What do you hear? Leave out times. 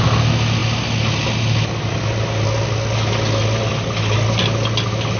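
Swaraj 744 FE tractor's three-cylinder diesel engine running with a steady low drone as it pulls a fully loaded trolley of mud.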